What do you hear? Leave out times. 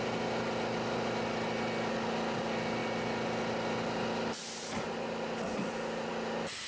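Tormach PCNC 1100 CNC mill running with a steady hum under a loud hiss of air.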